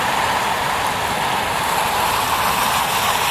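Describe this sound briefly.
Ocean surf breaking and washing on a rocky shore.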